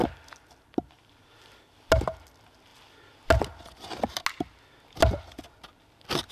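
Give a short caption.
Hatchet being batoned through a log.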